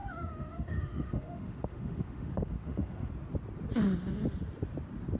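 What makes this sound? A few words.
surf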